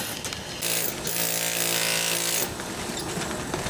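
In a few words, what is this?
pneumatic hammer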